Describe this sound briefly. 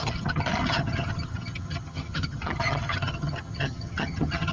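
Steady low mechanical hum with irregular clicks and knocks over it, and a faint, evenly repeating high tick.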